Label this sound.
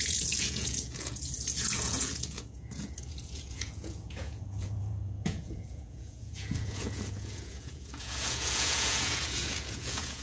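sponge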